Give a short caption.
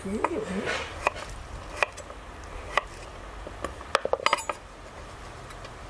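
Chef's knife chopping peeled tromboncino squash into small chunks on a wooden chopping board: irregular sharp knocks of the blade hitting the board.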